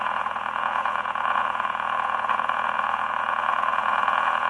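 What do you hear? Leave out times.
Boat engine running steadily under way at trolling speed, with the rush of the wake behind the hull.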